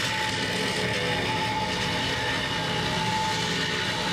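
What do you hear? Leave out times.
Wood lathe running with a steady whine under a rough rushing noise of the spinning cedar bowl being worked.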